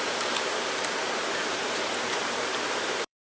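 Steady, even background hiss with no voice, cutting off suddenly to dead silence near the end.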